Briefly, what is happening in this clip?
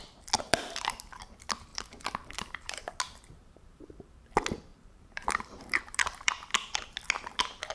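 Labrador Retriever chewing raw duck: wet, crunching bites in quick succession.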